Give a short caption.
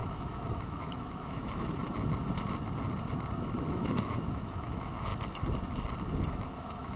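Steady low rumble of wind and road vibration on a handlebar-mounted GoPro Hero 2 while a bicycle rides along a paved path.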